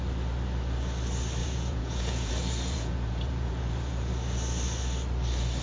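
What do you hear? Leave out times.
An old cat breathing noisily through its nose.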